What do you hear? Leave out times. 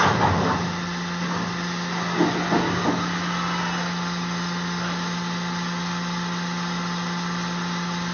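OKK VB-53 vertical machining center powered up with a steady hum, its table traversing in three louder bursts of motion noise with sliding way covers.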